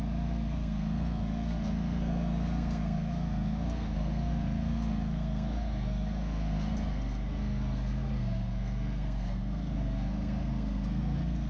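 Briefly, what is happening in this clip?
Side-by-side UTV engine running steadily at around 3,000–3,700 rpm while the machine crawls at walking pace over a rocky trail.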